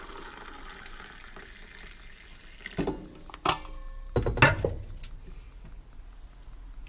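Coffee poured from a stainless-steel vacuum jug into a ceramic mug, a steady liquid pour filling the mug over about three seconds. It is followed by a few sharp knocks as the jug and mug are handled.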